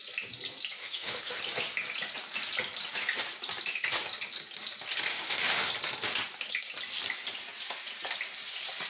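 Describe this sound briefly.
Onion and sweet pepper frying in oil in a stainless saucepan: a steady, high hissing sizzle.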